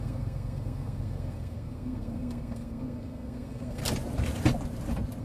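Vehicle engine running with a low rumble while rolling slowly over a rough dirt track, heard from inside the cab; about four seconds in comes a brief rattle with a sharp knock.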